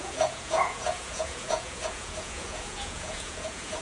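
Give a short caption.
Hand assembly of metal parts on a single-cylinder 1115 diesel engine block: scattered sharp metal clicks and clinks.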